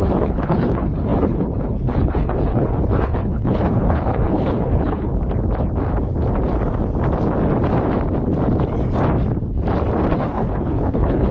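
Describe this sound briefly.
Wind buffeting the camera's microphone: loud, steady wind noise with no clear footsteps or rock sounds standing out.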